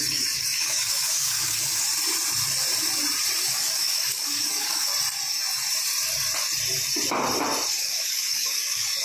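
Hot oil sizzling steadily in an aluminium kadai as onions, curry leaves and freshly ground masala fry, with one short louder burst about three-quarters of the way through.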